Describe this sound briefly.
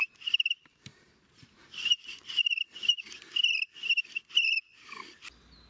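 Bow drill with a sycamore spindle turning in a sycamore hearth board under a hornbeam bearing block.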